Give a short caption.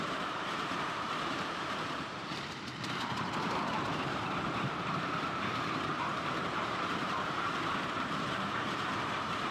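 Archive recording of full-size steam locomotives working, a continuous dense rush of steam and running noise.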